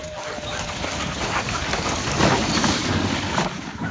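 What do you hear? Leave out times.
Sled dogs whining and yipping in high, wavering cries.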